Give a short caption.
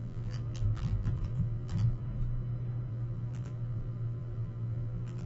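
Computer keyboard and mouse clicks, a few scattered taps and short runs of keystrokes, over a low steady hum.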